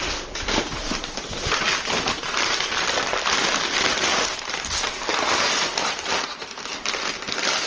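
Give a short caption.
Cardboard shipping box being slit and pulled open, with irregular crackling and scraping of cardboard and packing tape.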